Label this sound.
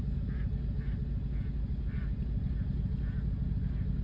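duck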